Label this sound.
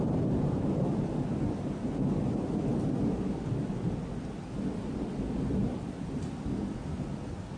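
thunder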